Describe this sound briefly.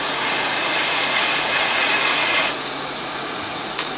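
Hot-air rework station blowing steadily on a surface-mount IC to melt its solder so it can be lifted off the board.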